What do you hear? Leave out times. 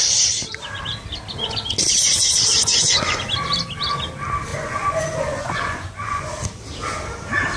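Small birds chirping and twittering continuously.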